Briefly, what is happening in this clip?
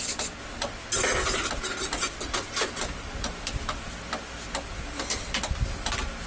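Spoons and forks clinking and tapping against plates and a serving pot in small, irregular clicks.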